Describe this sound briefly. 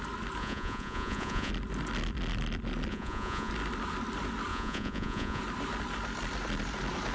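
Steady rush of wind and road noise on a bike-mounted camera's microphone as a road bicycle rides at about 45 km/h, with tyre hiss on the wet road and scattered small knocks and rattles from the road surface.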